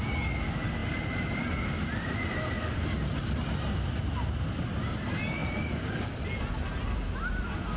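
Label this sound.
roller coaster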